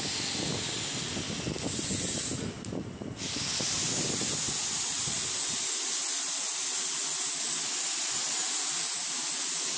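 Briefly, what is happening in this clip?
Turmeric powder pulverizer machine running.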